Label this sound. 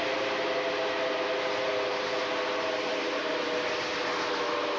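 steam whistle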